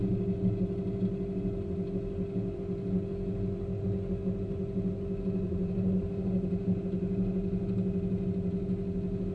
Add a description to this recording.
The sound of kybernetic op art objects of the private collection of Lutz Dresen. Here no.02 an rotating object by zero artist Uecker, soundmap nrw - topographic field recordings, social ambiences and art places